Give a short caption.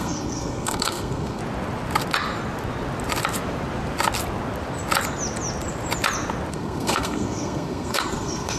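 Knife chopping vegetables on a cutting board.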